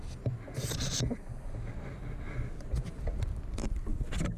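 Low rumble and handling knocks on the microphone while a spinning rod and reel are held close during a fight with a hooked brown trout. A short hiss comes about a second in, and scattered clicks follow.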